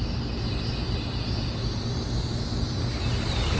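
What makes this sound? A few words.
water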